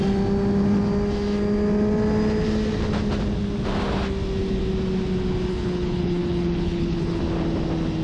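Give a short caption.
Suzuki GSX-R1000 sport bike's inline-four engine heard from the rider's seat, its pitch sinking slowly as the bike rolls off and slows.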